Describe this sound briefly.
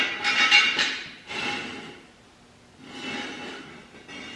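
Steel jack stands clanking and rattling as they are set down and adjusted: several clusters of metal knocks with a ringing after them, separated by quiet gaps.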